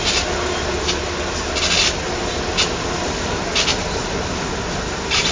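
Interior noise of a DB Class 422 S-Bahn electric multiple unit: a steady low hum with irregular short hissing scrapes about once a second.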